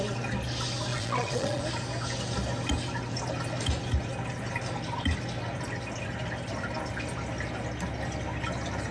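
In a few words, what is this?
aquarium pump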